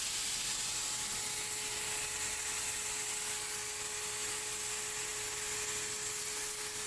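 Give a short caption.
Wagner portable electric paint sprayer running steadily, its motor giving a constant whine under the hiss of air and atomised water from the spray gun nozzle. It is spraying plain water as a test.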